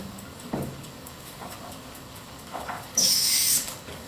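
Sheets of paper rustling as they are lifted and turned over, in one loud, crisp rush about three seconds in, after a short low hum of a man's voice near the start.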